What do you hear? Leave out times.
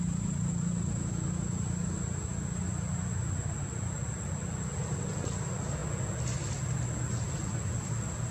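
Insects, crickets by their sound, trilling: one steady high-pitched tone that runs on unbroken, over a low rumble.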